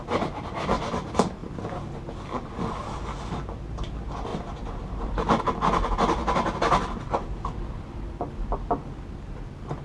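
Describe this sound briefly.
A folding knife slitting packing tape on a cardboard shipping box, and gloved hands opening and handling the box: irregular scraping, rubbing and tearing of tape and cardboard.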